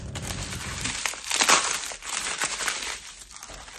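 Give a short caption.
Crinkly packaging rustled and torn open while an item is unwrapped by hand, with a few sharp clicks.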